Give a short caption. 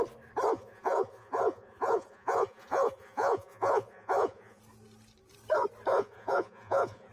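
Young coonhounds, a redbone and a black and tan, barking treed at a raccoon.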